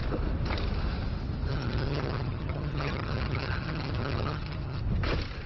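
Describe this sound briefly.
Mountain bike ridden fast down a leaf-covered dirt trail: wind rushing over the microphone and tyres rolling over leaves and dirt.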